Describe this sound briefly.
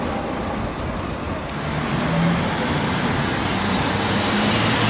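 City street traffic noise with Tatra T3 trams running on their tracks.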